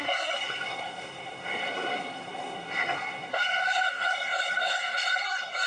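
Horns blown in a large crowd: a few short toots, then one long steady blast from a little over halfway through, over crowd noise.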